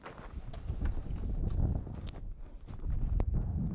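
Wind buffeting a camera microphone, a low rumble that swells about a second in, with a few scattered sharp clicks and rustles.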